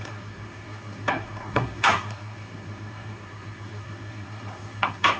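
A few sharp clacks and knocks of hard plastic and metal as a plug is worked into a voltage transformer's socket, two or three together about a second in and two more near the end, over a steady low hum.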